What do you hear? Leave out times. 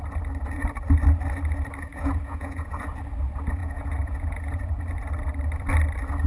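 Wind buffeting the microphone of a GoPro hanging from a kite aerial photography rig: an uneven low rumble that swells and dips, with a few light clicks from the rig.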